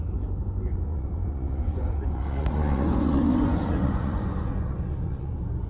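Car engine idling, heard from inside the cabin as a steady low hum. In the middle a rush of passing traffic swells and fades.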